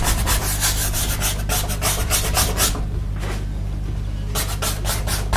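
Paintbrush scrubbing paint onto a painting surface in quick, repeated strokes for about three seconds, then a pause and a few more strokes near the end.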